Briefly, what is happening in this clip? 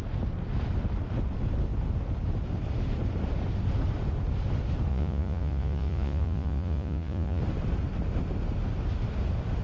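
Steady wind rush and low rumble on the microphone of a camera mounted outside a moving car, over the bonnet, with the car's road noise underneath.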